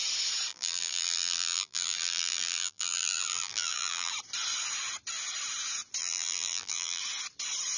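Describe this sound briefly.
A pin-feathered nestling hissing loudly and steadily, like escaping steam, breaking off briefly between hisses.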